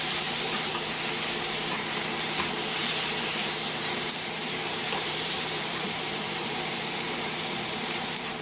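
Pork, onion and zucchini sizzling in a hot pan as they are stir-fried, a steady frying hiss. A couple of light clicks about halfway through and near the end come from the chopsticks touching the pan.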